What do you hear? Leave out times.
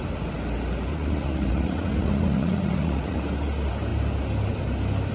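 Fast brown floodwater rushing across a road with a steady roar.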